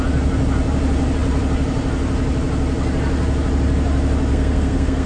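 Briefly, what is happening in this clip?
Ferry boat's engine running steadily: a loud, even low drone with a steady hum above it and a constant rushing hiss over the top.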